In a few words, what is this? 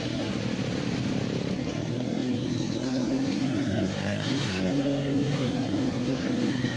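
motorcycle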